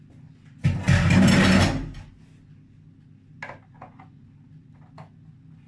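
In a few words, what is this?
hand mixer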